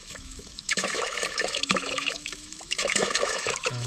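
Water trickling and splashing, with many small irregular clicks and splashes.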